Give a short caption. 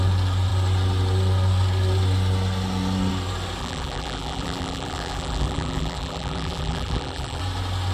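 An engine idling steadily with a low hum.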